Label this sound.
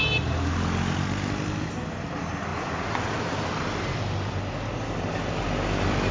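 road traffic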